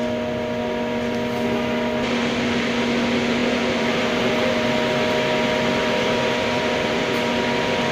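Steady electrical hum and fan hiss of a Haas CNC lathe just switched on, its controller booting. About two seconds in, the hiss grows fuller and one of the held tones drops out.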